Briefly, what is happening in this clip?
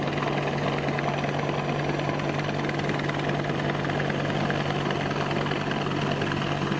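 AH-64 Apache helicopter's rotors and twin turboshaft engines running as it hovers in to land, a steady low drone with a rushing noise over it.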